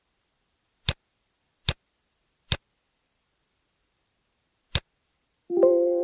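Four sharp computer mouse clicks, three about a second apart and a fourth a couple of seconds later, then near the end the Windows warning chime, a ringing tone of several notes that fades, signalling a warning message box.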